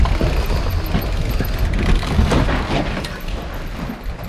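Mountain bike coasting down a rough trail, its freehub ratchet ticking, with scattered knocks from the ground.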